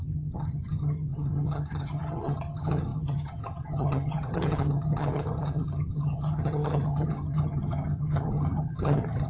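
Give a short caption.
Off-road jeep driving slowly over a rough, stony dirt track: a steady low engine and road rumble with scattered knocks and rattles from the bumpy ride.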